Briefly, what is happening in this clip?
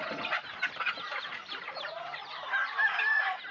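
A large flock of chickens clucking and calling continuously, with roosters crowing a few times.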